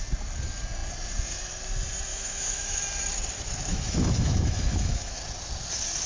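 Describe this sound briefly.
Wind rumbles heavily on the microphone over the faint whine of a homemade electric motorcycle riding around, its pitch gliding up and down.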